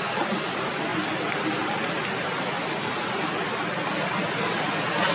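Steady outdoor background hiss with a thin, constant high-pitched tone and a few faint clicks.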